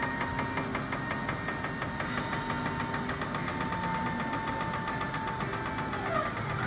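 Bucket truck's engine running with a steady rhythmic knock, and a steady whine over it that slides down in pitch a little after five and a half seconds in.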